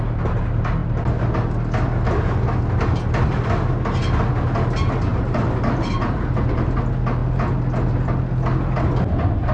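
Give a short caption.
A tractor engine running steadily while the steel-bar frame of a towed creep feeder rattles and knocks continuously as it is pulled over rough ground.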